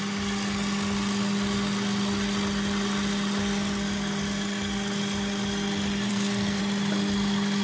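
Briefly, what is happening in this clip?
Electric noodle-cutting machine running with a steady motor hum.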